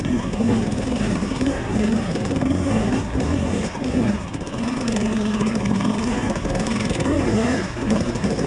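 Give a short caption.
KTM two-stroke enduro motorcycle engine running under the rider, revved up and down over and over in short bursts of throttle, its pitch rising and falling several times.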